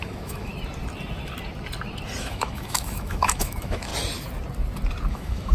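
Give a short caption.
Dog eating rice off a concrete step.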